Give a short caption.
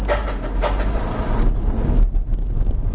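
Car engine and road noise from inside the cabin while driving at low speed.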